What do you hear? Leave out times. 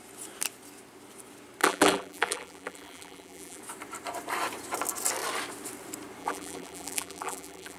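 Paracord being picked apart and pulled free from a woven knife-handle wrap: scattered clicks and taps of a thin metal pick against the cord and handle, with short rustles of cord rubbing and sliding.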